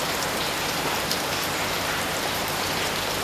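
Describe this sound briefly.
Steady rush of running water, with a few faint drips ticking over it.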